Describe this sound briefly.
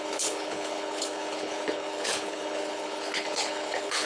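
Scattered clicks and knocks of plastic and metal parts as a Nespresso coffee machine's casing is fitted back together and its panel screws are turned with a hand screwdriver.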